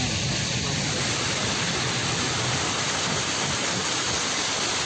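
Heavy monsoon rain: a steady, dense hiss of rain mixed with the wet road noise of a moving vehicle.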